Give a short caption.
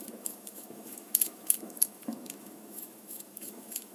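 Irregular small clicks and taps from a three-pin mains plug top being opened by hand with a small screwdriver, its plastic cover and parts knocking on a wooden workbench.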